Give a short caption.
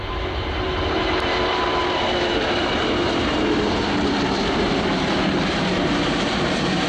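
Airbus A350's Rolls-Royce Trent XWB turbofans at takeoff thrust: jet engine noise that builds steadily as the airliner rolls down the runway and lifts off.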